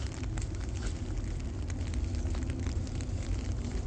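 Rain falling, with many irregular sharp ticks of drops hitting a surface over a steady low rumble.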